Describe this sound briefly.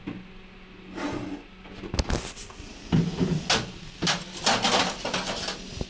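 A metal rod knocking, clattering and scraping against a galvanised metal drum and the bricks beneath it as a snake is prodded out from behind the drum.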